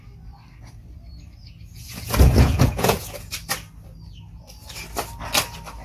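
Young monkey scampering on a quilted floor mat: a loud burst of rustling and knocks about two seconds in, then lighter pattering and taps near the end.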